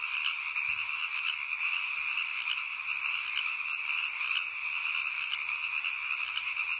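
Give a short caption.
A steady, dense night-time chorus of calling frogs, a continuous fast trilling that never breaks.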